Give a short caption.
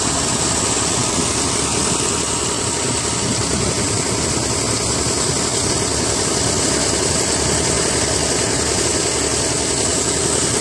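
Tractor's diesel engine running steadily at a constant speed, driving a tube-well water pump by a long belt and pulley shaft.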